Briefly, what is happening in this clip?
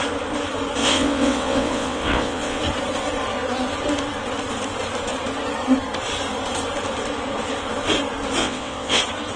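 Honey bees buzzing steadily around an opened log hive as the honeycomb is pulled out, with scattered short clicks and rustles throughout.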